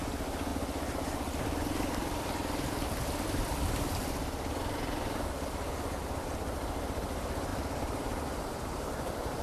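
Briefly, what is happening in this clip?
Hero Xpulse 200 4V's single-cylinder engine running steadily at low speed as the motorcycle eases into a shallow river crossing, over the steady rush of the river water.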